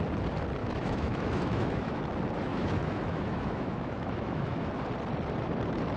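Steady rush of wind on the microphone of a moving motorcycle, with road noise and no clear engine note.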